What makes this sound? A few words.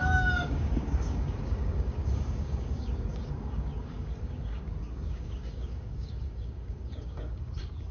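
rooster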